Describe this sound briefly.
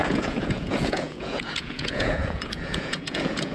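Mountain bike riding over a rough, rocky trail: a steady rush of tyre and trail noise with frequent rattling knocks from the bike.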